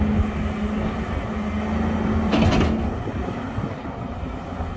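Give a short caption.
Volvo tracked excavator's diesel engine running under load while it digs and swings a loaded bucket.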